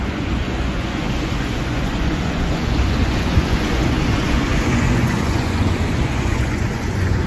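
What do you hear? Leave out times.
Steady hiss of rain and tyres on a wet road as a Mercedes-Benz minibus drives past.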